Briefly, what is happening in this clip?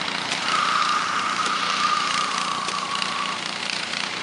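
A small engine running steadily.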